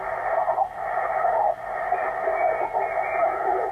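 Yaesu FT-450D transceiver receiving an 80 m lower-sideband voice signal over band noise. The voice comes through garbled as the tuning knob is turned across the frequency. The sound is thin and narrow, cut off above the radio's voice band.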